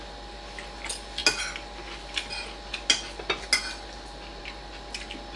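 Metal spoons and forks clinking and scraping against plates as people eat, in scattered irregular taps, the sharpest about a second in.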